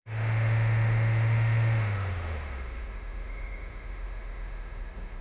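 A car engine sound starts abruptly with a steady, loud note. About two seconds in, its pitch drops slightly and it fades away over the next few seconds, like a car driving off.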